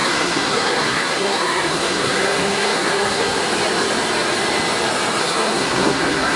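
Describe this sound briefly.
Electric air blower inflating a clear plastic water walking ball, running steadily with a high whine over its rushing air.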